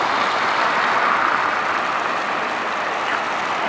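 Steady hiss of distant city road traffic, even in level throughout.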